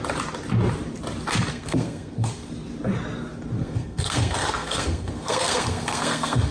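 Irregular taps and clicks of eating utensils against a bowl and the tabletop as cream cheese is scooped and pushed into hollowed jalapeño peppers, with some rustling a little past the middle.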